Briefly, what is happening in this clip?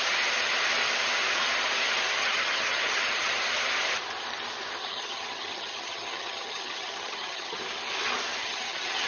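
Onions, capsicum, tomatoes and garlic sizzling in hot mustard oil in a kadai while a metal spatula stirs them.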